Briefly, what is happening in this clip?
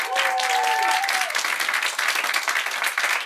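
Small audience clapping.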